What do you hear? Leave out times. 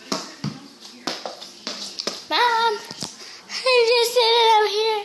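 A small ball knocking and bouncing on a hardwood floor, several separate sharp taps.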